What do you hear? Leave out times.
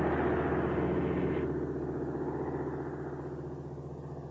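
Single-engine military trainer aircraft's engine droning in flight.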